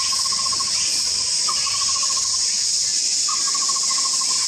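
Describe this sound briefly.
Taiwan barbet calling.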